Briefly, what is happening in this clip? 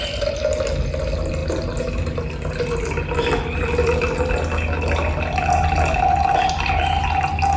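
Water poured from one glass pitcher into another.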